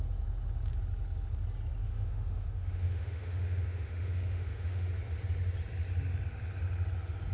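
Low, steady rumble of an Alsthom diesel-electric locomotive's engine running as it moves through a railway yard. The sound grows a little fuller about two and a half seconds in.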